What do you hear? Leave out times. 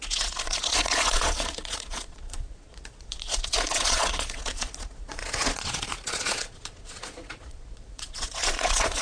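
Packs of Panini Select football cards being opened and the cards flipped through by hand.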